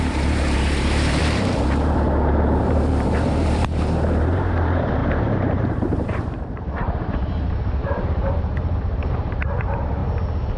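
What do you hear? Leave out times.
An engine running steadily under a loud rushing noise.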